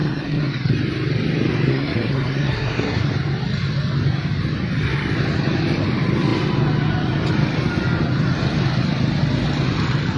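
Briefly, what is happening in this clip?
A motor engine running steadily: a low, even hum with a rushing hiss above it.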